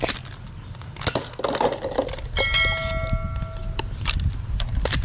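Nerf Mega Talon foam-dart blaster being handled and fired: a few clicks, then the sharp snap of the shot about a second in. A little later comes a bright ringing tone lasting about a second and a half, over a steady low rumble.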